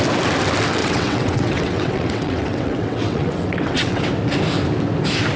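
Plastic packaging rustling and crinkling as it is handled, strongest at first and then fading, with a couple of short, sharper crinkles near the end.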